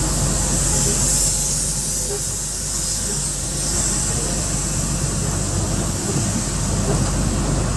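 Steady low mechanical rumble with a hiss above it, the noise of engines and heavy plant machinery in a steel works.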